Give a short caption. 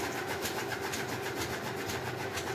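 A machine running steadily.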